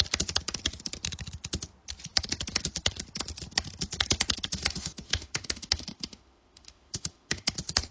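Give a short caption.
Fast typing on a computer keyboard: dense runs of keystrokes broken by a few short pauses.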